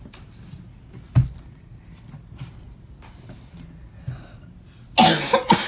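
A child coughs twice in quick succession near the end, loud and rough. Earlier, about a second in, there is a single short tap.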